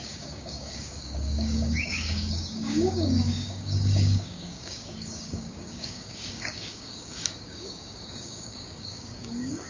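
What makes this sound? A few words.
insects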